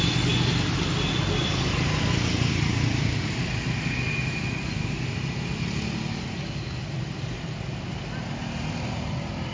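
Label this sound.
vehicle engine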